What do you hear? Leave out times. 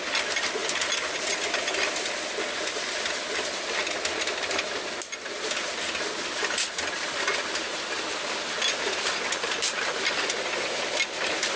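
Teagle Tipmix PTO-driven cement mixer turning, its drum churning a gritty, clattering run of clicks and rattles from the mix tumbling inside.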